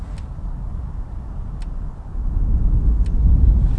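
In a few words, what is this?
beehive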